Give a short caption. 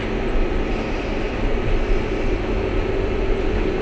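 Cabin noise of an Ikarus 412 trolleybus under way.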